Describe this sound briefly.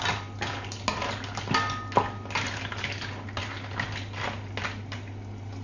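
Mussel shells clattering against each other and the non-stick frying pan as they are stirred with a wooden spatula.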